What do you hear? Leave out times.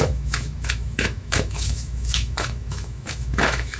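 A deck of tarot cards being shuffled by hand.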